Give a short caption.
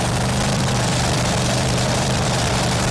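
Supercharged V8 of a top alcohol dragster idling steadily.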